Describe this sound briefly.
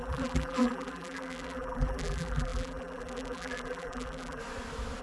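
Honeybees buzzing around an open hive: a steady hum of the colony, with single bees flying close past, each buzz sweeping up and down in pitch.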